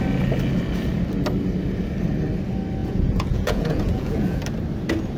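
Motor vehicle running, a steady low rumble, with a few short sharp clicks or taps over it.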